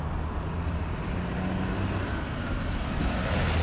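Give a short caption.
Highway traffic: heavy diesel trucks, among them a tandem-axle dump truck and a loaded logging truck, pass along with cars, engines running low and steady under tyre noise.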